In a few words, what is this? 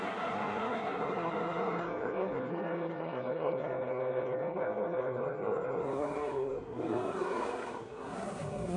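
race car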